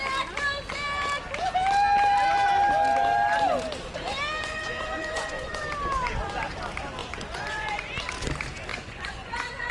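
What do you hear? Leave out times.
Spectators calling out and cheering to passing runners, many separate drawn-out shouts at different pitches, with the patter of many runners' footsteps on the road.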